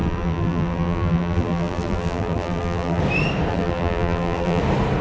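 Steady running noise of a New York City subway car in motion, heard from inside the car, with a brief high squeak about three seconds in. The sound cuts off abruptly just before the end.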